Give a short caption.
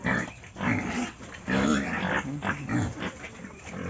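Several young pigs grunting over and over, in short low calls close together.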